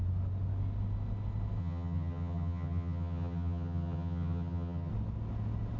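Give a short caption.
Cessna 150's Continental O-200 four-cylinder engine and propeller running with a steady, unchanging low drone, heard from inside the cockpit with a haze of airflow noise, on final approach to land.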